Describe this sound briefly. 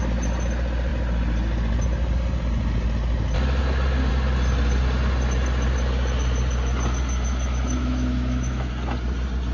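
Heavy diesel earthmoving machinery running steadily.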